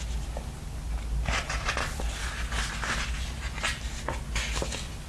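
Pages of a paperback picture book being turned and handled: paper rustling from about one and a half seconds in, with several sharp crinkles and taps.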